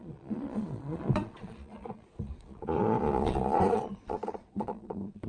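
A drawn-out voice-like sound with a wavering pitch, loudest for just over a second midway, among scattered clicks and knocks.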